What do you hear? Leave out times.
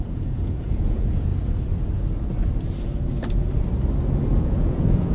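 Honda Accord engine, tyres on the road and wind, heard from inside the moving car's cabin.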